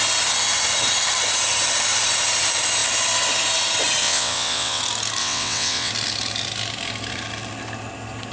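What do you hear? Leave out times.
Corded DeWalt electric drill running steadily at medium speed, spinning a foam buffing pad against a plastic headlight lens to work in polishing compound.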